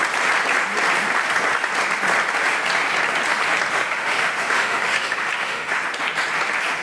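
Audience applauding, a dense crackle of many hands clapping that eases slightly near the end.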